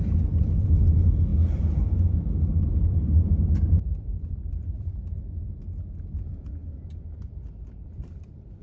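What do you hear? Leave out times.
Low, steady road and engine rumble heard inside a moving car's cabin.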